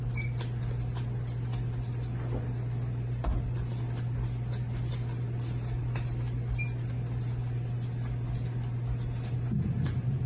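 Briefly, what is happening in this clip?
Hand in a plastic glove kneading oiled yeast dough in a glass bowl: soft sticky squelches and glove rustles.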